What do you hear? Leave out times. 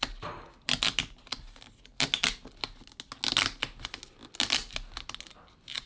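Adhesive shield being peeled back from the bottom edge of a laptop LCD panel, with fingers and a small tool.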